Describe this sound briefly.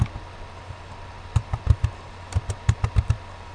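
Typing on a computer keyboard: runs of quick keystroke clicks with short pauses between, over a steady low hum.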